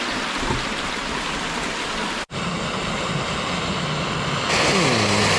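Steady rushing wind noise, then after a cut the hiss of a backpacking gas canister stove burning under a pot. The hiss gets suddenly louder about four seconds in.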